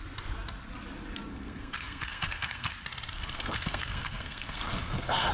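Airsoft guns firing: a few scattered single clicks, then from about two seconds in, rapid full-auto bursts of sharp clicks.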